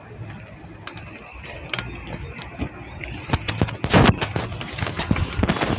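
Irregular clicks and knocks from a handheld phone being moved and handled, with a louder thump about three and a half seconds in.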